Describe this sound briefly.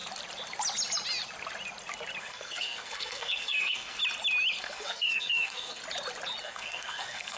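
Small songbirds calling in short runs of sharp, repeated chirps over a steady trickle of running water.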